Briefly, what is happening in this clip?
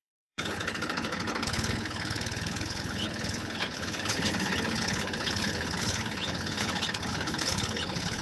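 Massey Ferguson 241 DI tractor's three-cylinder diesel engine running steadily, heard from the driver's seat.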